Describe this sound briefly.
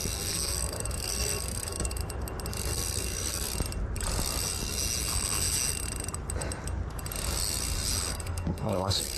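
Daiwa Certate spinning reel being cranked steadily, its gears and line roller whirring as a hooked fish is played in, over a low continuous rumble.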